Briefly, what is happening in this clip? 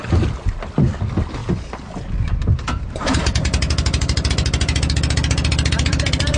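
A few irregular knocks and bumps.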